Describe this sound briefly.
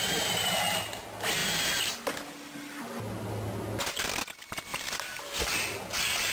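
DeWalt cordless drill running in short bursts, pre-drilling and driving long screws into wooden baseboard trim, with runs of sharp clicks in between.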